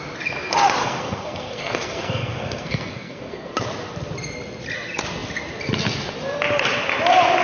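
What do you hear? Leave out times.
Badminton rackets striking the shuttlecock during a rally.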